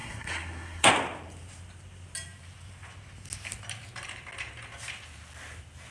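A single sharp smack of a baseball about half a second in, ringing out in the big hall, followed by light knocks and rustles of the catcher's gear.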